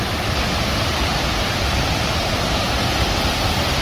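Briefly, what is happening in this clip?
Tall waterfall plunging into a pool: a steady rushing noise of falling water.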